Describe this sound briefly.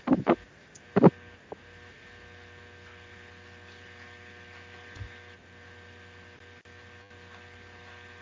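Steady electrical hum with a faint set of steady tones, heard through an open microphone on a video call.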